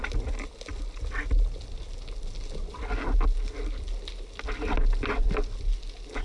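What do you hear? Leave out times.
Underwater recording.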